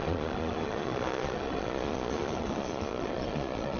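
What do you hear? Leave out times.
Freight cars rolling past at close range, a steady rumble with wheels clattering on the rails.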